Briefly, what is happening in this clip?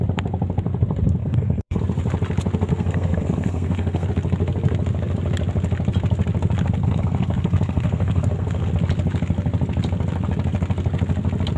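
A small engine running steadily, with a few sharp clicks.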